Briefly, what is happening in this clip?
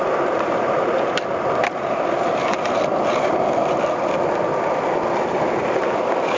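Skateboard wheels rolling steadily over smooth pavement, with a few light clicks and rattles from the board.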